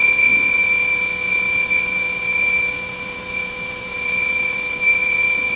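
Small circular Chladni plate bowed at its edge with a violin bow, sounding one high, pure, steady ringing tone that swells slightly now and then and slowly weakens. The note is the plate vibrating in one of its modes, the mode that sets the sprinkled sand into a figure.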